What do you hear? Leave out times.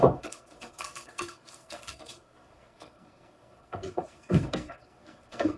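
Kittens running and pouncing, their paws thumping and pattering on a hardwood floor in scattered clusters.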